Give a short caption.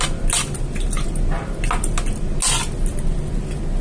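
Eating with a metal spoon from a ceramic plate: a series of short, sharp clinks, scrapes and crunches.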